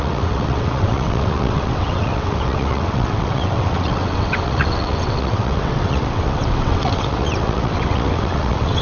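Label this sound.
bird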